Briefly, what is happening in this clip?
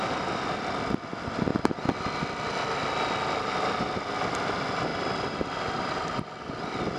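Yamaha XV750 air-cooled V-twin motorcycle engine running under way, mixed with heavy wind rush on the bike-mounted microphone.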